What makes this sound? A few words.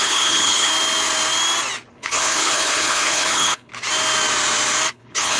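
drill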